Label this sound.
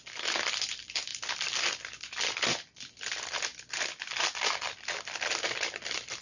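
plastic bag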